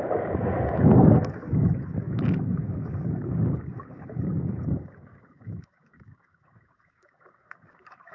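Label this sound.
water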